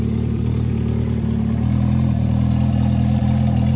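Honda CB500 air-cooled four-cylinder motorcycle engine idling steadily through its four-into-one exhaust, being warmed up on its first run after decades laid up.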